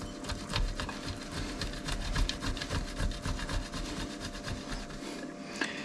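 A hard, salty sfela cheese is grated on a stainless steel box grater, making repeated rasping scrapes.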